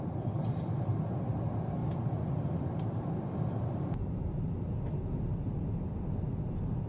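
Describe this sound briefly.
Steady in-flight cabin noise of a Boeing 777-300ER at cruise: a deep, even rumble of engines and airflow.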